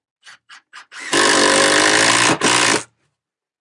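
Cordless drill driving a screw into wood framing: a few faint ticks, then one steady run of the motor for just over a second, a brief stop, and a short second burst to seat the screw.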